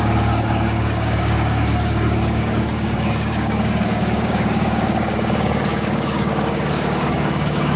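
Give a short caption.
Wood chipper and hammer mill machinery running: a loud, steady mechanical drone with a low hum.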